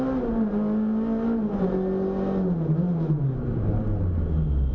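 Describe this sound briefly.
Race car engine heard from inside the cabin, running hard at high revs, with the pitch rising and falling quickly through the bends.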